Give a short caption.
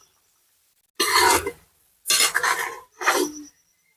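A perforated metal ladle scraping and clinking against a metal karahi while curry is stirred, in about six short bursts with silence between them.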